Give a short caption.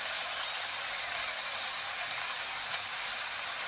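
Steady rain hiss from a rain-sounds ambience track.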